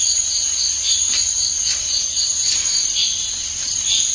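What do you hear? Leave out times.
Crickets chirping in a steady high chorus of rapid pulsing trills over a continuous high whine.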